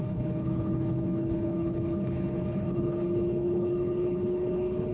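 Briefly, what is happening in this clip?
Cabin sound of an Embraer E170's twin CF34 turbofan engines at taxi power: a steady hum with several whining tones, one of them rising slowly in pitch throughout.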